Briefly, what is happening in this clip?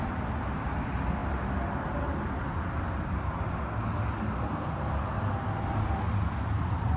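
Steady outdoor background noise of road traffic, with wind rumbling on the microphone.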